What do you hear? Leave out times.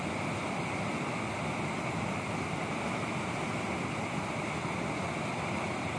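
Rushing river water tumbling over rock rapids, a steady, even white-water rush.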